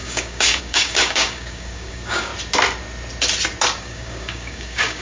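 Tarot deck being shuffled and handled: an irregular run of sharp card snaps and taps, some coming in quick clusters, as a card is pulled out of the deck.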